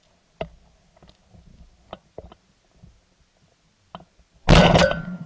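Two shotgun shots in quick succession, about a third of a second apart, fired at a hen capercaillie, each a loud sharp report that fades off. Before them, a few faint snaps and clicks, as of twigs or footsteps.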